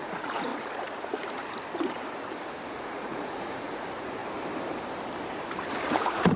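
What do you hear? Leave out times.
Steady rush of river water pouring over a small dam waterfall just ahead of a kayak.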